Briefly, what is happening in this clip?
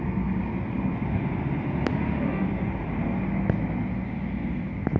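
A diesel bus engine running as a bus moves past close by.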